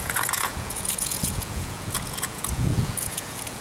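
Heddon Tiny Torpedo lures and their metal treble hooks clinking and jingling against each other and the plastic tackle box as a handful is scooped up. The clicks come thickest in the first second, then scattered.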